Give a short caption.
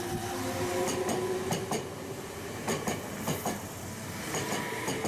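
Meitetsu red electric commuter train, a coupled 3500 series and 3100 series set, running past: wheels clacking over rail joints under a steady electric motor whine.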